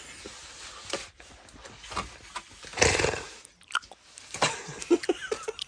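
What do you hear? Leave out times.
Lip smacking: soft, wet mouth clicks at irregular intervals.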